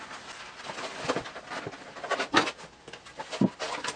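Bicycle inner tube being stretched by hand over a plywood bandsaw wheel: short, irregular rubbing and scraping of rubber on wood, the loudest about two and a half and three and a half seconds in.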